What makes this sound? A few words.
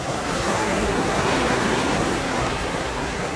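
ocean waves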